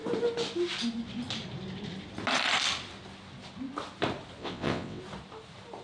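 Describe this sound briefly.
Small metallic clinks, clicks and knocks of household things being handled in a hallway.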